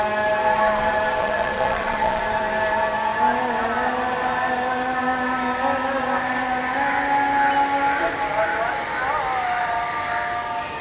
Bath Island, Karachi, Pakistan - Evening Azhan and Birds on the roof of the guest house
Evening Azhan and Birds on the roof of a guest house in Bath Island, Karachi.
Recorded using a Zoom H4N
13 October 2015